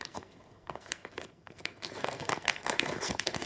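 Plastic packaging crinkling and rustling as small kit items are handled and pulled out of a small plastic bag, in a run of quick crackles that gets busier about halfway through.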